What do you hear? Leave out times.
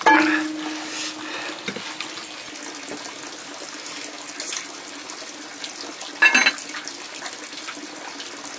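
Metal pots and utensils knocking and clinking in scattered sharp strikes.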